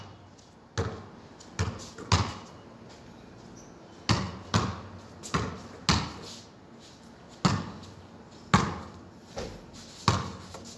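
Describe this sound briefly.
Basketball bouncing on a concrete court: a long, irregular series of sharp bounces, often two or three in quick succession.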